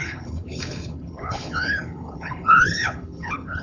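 Small children's high-pitched squeals and giggles: several short squeaky rising cries, the loudest near three seconds in.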